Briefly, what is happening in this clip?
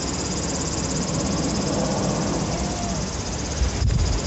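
Insects chirring steadily in a high, finely pulsing drone.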